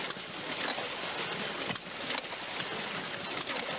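Antique flywheel-driven water pump running, water surging up through its open casing and splashing out in a steady gush, with scattered knocks from the machinery.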